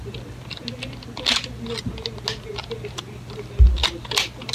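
Plastic pyraminx puzzle being turned quickly: irregular clicks and clacks of its pieces snapping round, with a few louder ones, the loudest cluster near the end.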